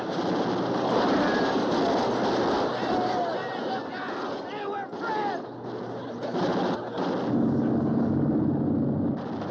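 Deck-mounted machine guns firing in rapid continuous bursts, with shouting voices over the fire. A steady droning tone takes over in the last couple of seconds.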